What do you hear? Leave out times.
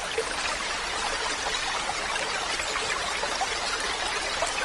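Shallow stream of water flowing and trickling over pebbles, a steady, even burble.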